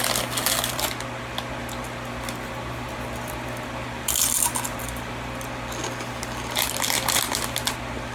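A Doritos chip bag crinkling as a hand reaches in, and tortilla chips crunching as they are eaten. They come in three short crackly bursts: one at the start, a brief one near the middle, and a longer one near the end.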